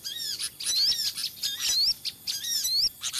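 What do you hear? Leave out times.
A clamorous chorus of many small songbirds chirping and calling at once: rapid, repeated high chips and short notes over a steady high hiss.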